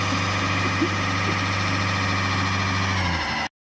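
Diesel engine of a 2006 LTI TXII London taxi idling steadily while blowing thick white exhaust smoke, with a faint click about a second in. The pitch dips slightly near the end before the sound cuts off abruptly.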